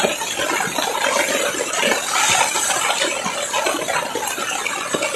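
Heavy rain falling steadily: a dense, even hiss with many small scattered ticks of drops striking.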